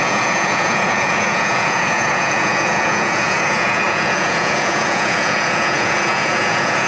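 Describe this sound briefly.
Gas blowtorch flame burning steadily as it heats a copper model boiler shell for silver soldering.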